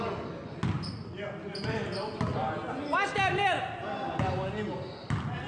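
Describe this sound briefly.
Basketball game sounds on a hardwood gym court: the ball bouncing, sneakers squeaking, and voices, echoing in the large hall.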